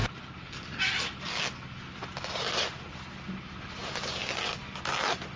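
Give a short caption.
A steady low hum under background noise.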